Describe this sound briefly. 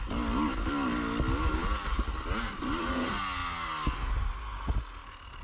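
Dirt bike engine revving up and down constantly as it is ridden over rough singletrack, with clattering knocks over a heavy low rumble.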